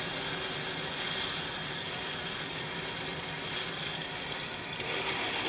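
Water rushing into a whole-house water filter housing and up through the plumbing as its inlet valve is opened, refilling the system after a cartridge change. A steady hiss that grows louder about five seconds in, as the valve comes fully open.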